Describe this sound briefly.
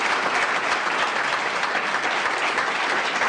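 Seated audience applauding, many hands clapping together in a steady, dense applause.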